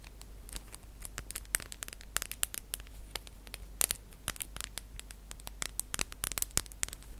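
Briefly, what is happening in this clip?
An unseen object scratched and handled close to the microphone: a dense run of irregular crackly scratches and clicks.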